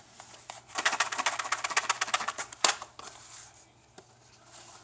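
Cardboard boxes of cartridges being handled, with a rapid run of light clicks for about two seconds, ending in one sharper click.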